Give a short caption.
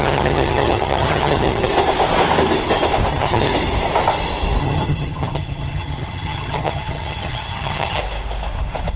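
LNER Peppercorn A1 Pacific steam locomotive 60163 Tornado working at the head of its train.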